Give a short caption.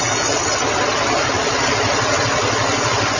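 Sawmill band saw and its drive engine running steadily while sawing bengkirai hardwood logs.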